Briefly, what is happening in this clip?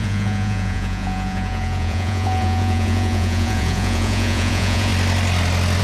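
A short chime.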